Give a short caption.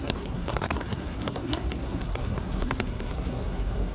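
Steady rain falling on garden plants, with many separate drops ticking on the leaves over a low rumble.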